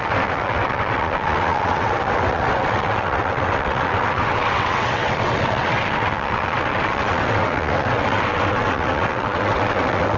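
Airbus A380 jet engines running on the landing roll: a steady roar with a faint high whine over it, growing slightly louder near the end as the aircraft comes closer.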